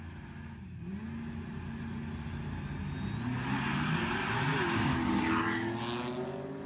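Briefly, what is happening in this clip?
Street drag-race launches.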